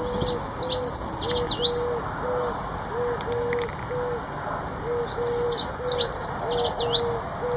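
Dunnock singing: two short, fast, high warbling phrases, one at the start and another about four and a half seconds in. Under them runs a steady series of short, low notes, repeated about twice a second.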